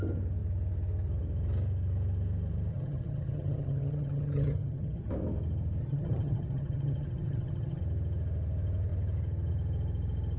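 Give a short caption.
An engine running steadily at a constant speed, with scattered metal clanks and knocks now and then.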